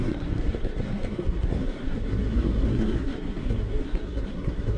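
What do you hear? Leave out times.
BMW R1250 GS boxer-twin engine running at road speed, its note rising and falling with the throttle, over a steady rush of wind and tyre roar.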